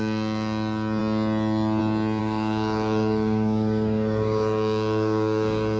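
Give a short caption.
A cruise ship's horn sounding two long, steady blasts, a deep chord with many overtones.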